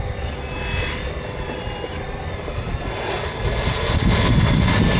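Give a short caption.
Radio-controlled model excavator's small electric motors whining with steady tones as it swings and lowers its arm and digs the bucket into the bank.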